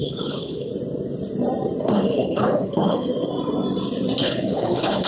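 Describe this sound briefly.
Paper strips sliding out through the slots of a handmade card page.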